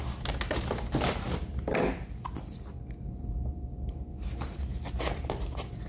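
Packaging being handled: paper and cardboard rustling and crinkling as a knife box is pulled from a mailer envelope and its lid opened, with a sharper knock about one and a half seconds in. The handling is quieter after that, with a few small taps.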